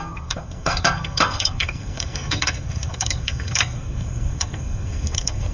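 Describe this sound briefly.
Sharp metal clicks and clinks of a socket extension working on bolts under the truck.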